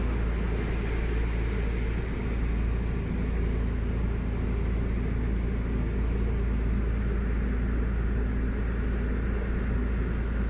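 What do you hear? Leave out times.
Heavy truck's diesel engine running steadily at cruising speed, heard inside the cab, under a continuous hiss of tyres on a rain-soaked highway.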